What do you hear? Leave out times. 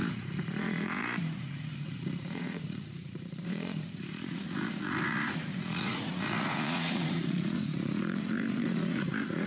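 Dirt bike engines, one a Honda CRF250R four-stroke single, revving up and down through the gears.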